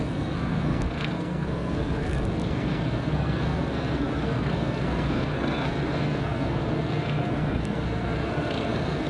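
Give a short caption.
Steady blizzard wind rushing across the microphone, with a low steady hum beneath it.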